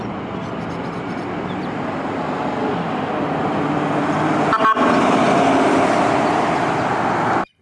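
Ford ambulance on an emergency run, its engine and road noise growing louder as it approaches, with steady horn tones over it. The sound cuts off suddenly near the end.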